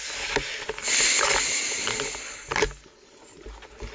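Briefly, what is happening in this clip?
Water sloshing and swishing around a spearfisher in the water, in patches.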